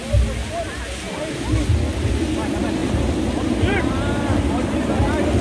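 Steady low rumbling noise as a large balloon's plastic envelope fills and moves, with a brief shout about three and a half seconds in.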